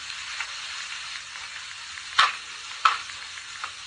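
A congregation clapping: an even hiss of many hands, with two sharper claps standing out a little after two seconds and at about three seconds in.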